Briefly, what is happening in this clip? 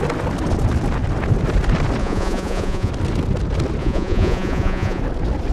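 Dense, continuous rumbling noise with a fine grainy texture and a strong low end, holding a steady level, from an experimental electroacoustic sound piece.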